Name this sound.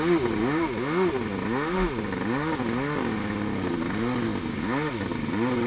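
jet ski engine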